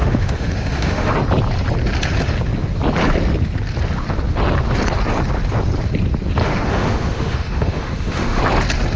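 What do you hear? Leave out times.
Wind buffeting a rider-mounted camera's microphone and knobby mountain-bike tyres rumbling over a gravel dirt trail at speed, with frequent short knocks and rattles from the bike over bumps.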